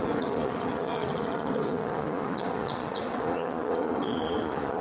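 Steady background noise in open parkland, with a small bird's short high chirps above it and a quick run of repeated notes about one and a half seconds in.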